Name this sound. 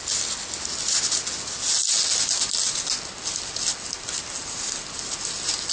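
plastic bag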